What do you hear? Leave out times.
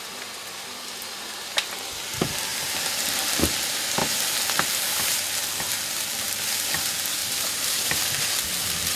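Fried rice stir-frying in a nonstick frying pan.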